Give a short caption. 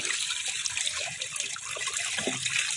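Shallow water running and splashing steadily through a gap in a mud bank beside bamboo-slat fish traps, with small fish splashing in the flow.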